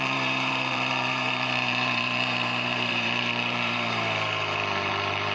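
Portable fire pump's engine running hard while it pumps water into the hose line. Its pitch climbs just at the start, holds steady, then sags slightly near the end.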